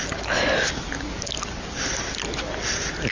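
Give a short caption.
Close-up mouth sounds of chewing a soft frosted brownie: many wet smacking clicks, with a few loud, noisy breaths in between.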